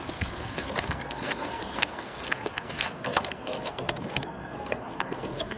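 Handling noise from a chest-worn body camera as the officer moves: irregular clicks, knocks and rustling of clothing and gear against the microphone, over a steady background noise.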